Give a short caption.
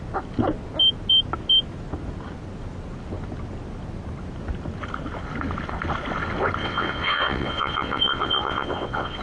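Northern fulmars cackling in long, rapid chattering runs as they squabble over cod scraps next to the kayak. A few runs of short high beeps cut in, two to four at a time.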